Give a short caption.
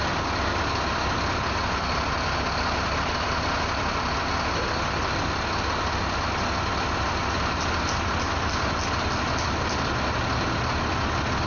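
Crane truck's diesel engine running steadily, just started, powering the truck-mounted hydraulic knuckle-boom crane as it is worked by radio remote.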